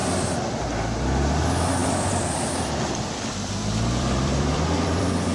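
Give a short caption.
JCB backhoe loader's diesel engine running as the machine drives off along a dirt road, growing fainter.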